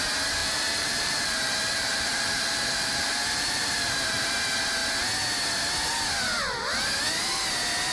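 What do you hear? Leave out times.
Motors and ducted propellers of a GEPRC CineLog 35 cinewhoop quadcopter whining in flight, the pitch wavering with the throttle.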